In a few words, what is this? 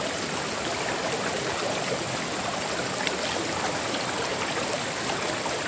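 stream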